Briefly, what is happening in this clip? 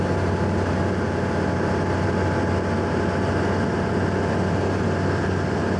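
Aircraft engine drone heard from inside the cabin, steady and loud.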